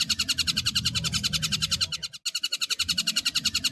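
Recorded calls of a tengkek buto kingfisher: a fast, even run of sharp chattering notes, more than ten a second, that breaks off for a moment about halfway through and then starts again.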